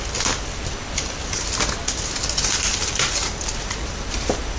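Scattered light clicks and ticks, several in quick succession around the middle, over a steady low hum.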